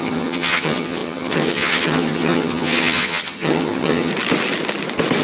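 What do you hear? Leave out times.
Fireworks display: a rapid, irregular series of sharp bangs from bursting shells over continuous crackling and hissing.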